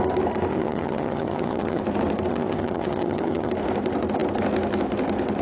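Crowd applauding: dense, rapid, irregular clapping that holds steady.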